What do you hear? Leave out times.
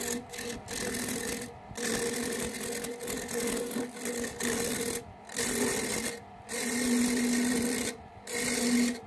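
Small wood lathe running with a steady hum while a hand-held chisel scrapes the spinning wooden handle, a hissing cutting noise over the motor.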